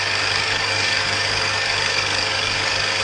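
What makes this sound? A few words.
film projector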